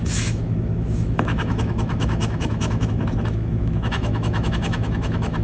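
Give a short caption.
A coin scratching the coating off a scratch-off lottery ticket in rapid short strokes.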